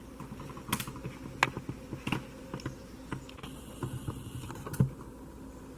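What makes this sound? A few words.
cards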